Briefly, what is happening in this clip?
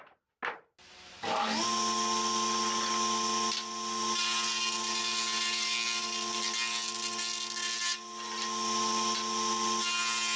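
A handheld circular saw finishes a cut through pallet wood and winds down.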